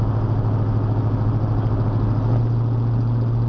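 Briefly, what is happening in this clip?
Old farm pickup truck's engine and exhaust running steadily on the road.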